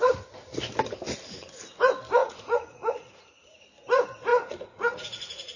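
A dog barking repeatedly, in short runs of two to four barks with brief pauses between the runs.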